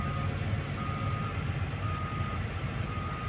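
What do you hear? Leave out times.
Caterpillar D7R bulldozer's diesel engine running steadily while it reverses, its backup alarm sounding steady, evenly spaced beeps at one pitch.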